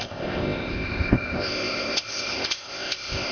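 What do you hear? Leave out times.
Automatic syringe filling and plugging machine running: a dense, irregular clatter of clicks and knocks from its pneumatic actuators and indexing turntable over a steady low hum, with a vibratory bowl feeder shaking stoppers along its track.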